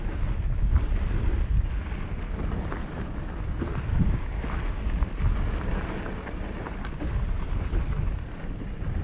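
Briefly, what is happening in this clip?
Wind buffeting the microphone of a camera on a mountain bike riding a dirt trail, a heavy low rumble under the whir of the ride, with scattered short knocks and rattles from the bike.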